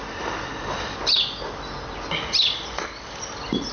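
A wedge chipping a golf ball: one sharp click of clubface on ball about three seconds in. A bird chirps twice before the strike.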